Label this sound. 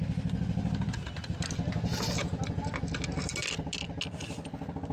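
engine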